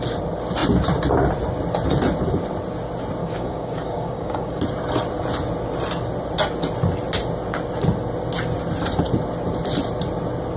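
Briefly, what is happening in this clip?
Kittens playing on a hard floor: scattered light taps and scuffles of paws and a toy, with a few louder knocks.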